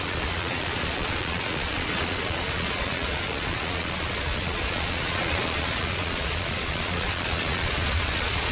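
Strong storm wind blowing through the trees, a steady rushing noise that swells a little near the end.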